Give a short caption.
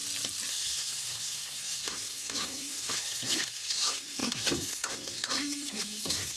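Abalone, spider conch and small cuttlefish sizzling in hot oil in a wok, stirred and turned with a metal spatula that scrapes and clanks against the pan again and again.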